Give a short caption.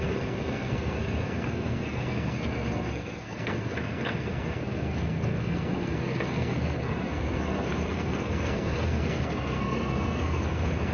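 Side-by-side off-road vehicle (UTV) driving steadily on a wet gravel road: its engine drones low and even under a constant wash of road and wind noise.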